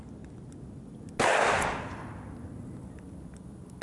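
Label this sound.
revolver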